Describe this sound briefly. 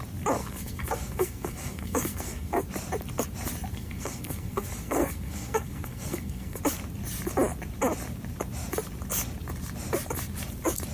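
Nine-day-old Airedale terrier puppies grunting while nursing: many short, soft grunts in quick, irregular succession.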